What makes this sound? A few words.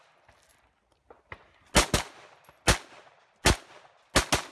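rifle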